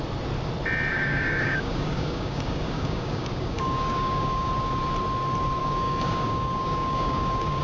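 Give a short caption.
NOAA Weather Radio alert for a tornado warning.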